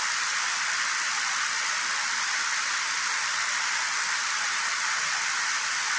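Steady high-pitched hiss of recording noise, even and unchanging, with no other sound over it.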